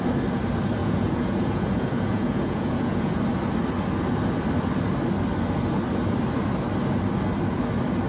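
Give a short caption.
Steady low drone with a hiss from running machinery, unchanging in level throughout.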